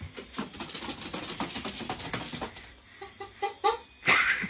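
A kitten's claws ticking and scrabbling on a hard floor and wall, a quick irregular run of clicks and scratches. About three seconds in come a few short chirps, and near the end a loud breathy burst as laughter starts.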